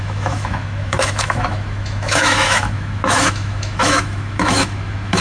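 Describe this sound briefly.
Chef's knife scraping chopped chocolate off a board into a stainless steel bowl: irregular scrapes of the blade, with chocolate pieces and the knife clinking against the metal bowl.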